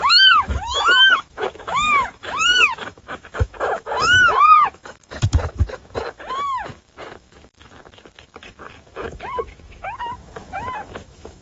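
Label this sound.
kitten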